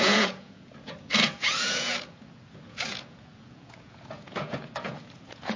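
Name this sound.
drill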